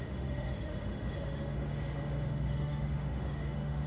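New R211A subway cars rolling slowly along the track while being towed, with a steady low hum that grows louder about a second in.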